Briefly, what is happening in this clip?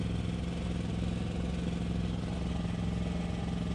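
Lawn mower engine running steadily.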